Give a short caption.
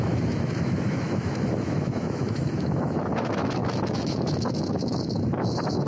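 Stormy sea surf breaking and washing over the shore in a loud, continuous roar, with heavy wind noise on the microphone.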